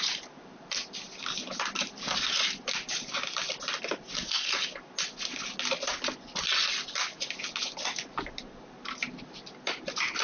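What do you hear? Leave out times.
Trading cards and a clear plastic sleeve handled by hand: irregular short rustles, slides and light flicks as cards are thumbed through a stack.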